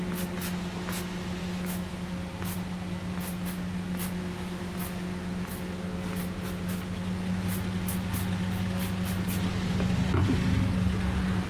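Hand-pump spray bottle misting water onto hair in a string of short, quick squirts that stop about nine and a half seconds in. A single sharp click follows about ten seconds in.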